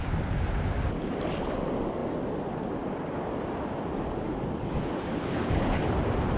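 Ocean surf washing and foaming around the feet in the shallows, with wind rumbling on the microphone.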